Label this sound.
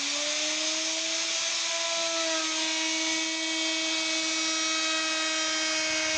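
router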